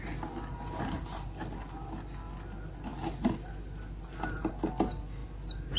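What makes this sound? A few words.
budgerigar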